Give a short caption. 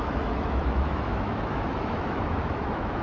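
Nankai electric commuter trains running through the station.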